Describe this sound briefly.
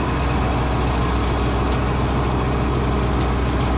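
Mahindra 1626 compact tractor's diesel engine running steadily.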